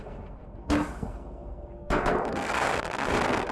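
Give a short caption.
Reloadable artillery shells fired one after another, each launch and burst a sharp bang with a fading rumble. The bursts are irregular, some close together.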